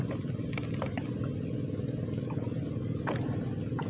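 A motor running steadily, a low even hum, with a few faint ticks over it.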